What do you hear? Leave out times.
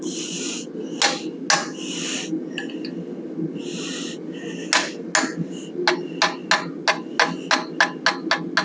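Hammer tapping a small curved chisel to cut nostrils into a forged steel bear head set in the anvil's hardy hole: a few single strikes.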